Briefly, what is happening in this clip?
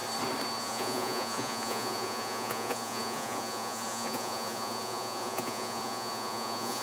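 Vacuum cleaner running steadily through its hose and crevice tool, a high whine over a low hum, as it sucks small bits of debris off a shag carpet.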